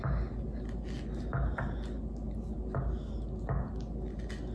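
Silicone spatula knocking and scraping against a bowl while stirring ice cream: about five short knocks at uneven intervals.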